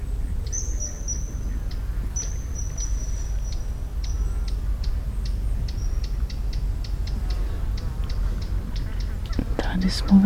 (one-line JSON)
{"title": "walking poems, Slovenia - walking poems", "date": "2012-09-02 18:23:00", "description": "late summer ambience while walking the poem", "latitude": "46.43", "longitude": "15.66", "altitude": "264", "timezone": "Europe/Ljubljana"}